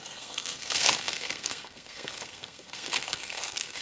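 Clear plastic wrapping around a sphagnum-moss air layer crinkling as hands grip and work at it, in uneven rustles that are loudest about a second in.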